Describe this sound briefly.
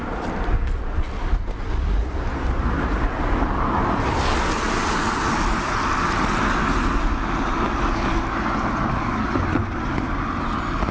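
Street ambience with a low rumble throughout.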